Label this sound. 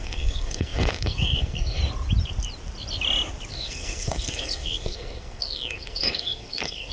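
birds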